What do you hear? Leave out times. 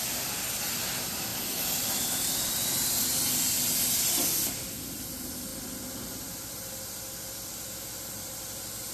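Plasma torch of a Boxer Soldas Hardcut 82 CNC plasma table cutting a metal plate.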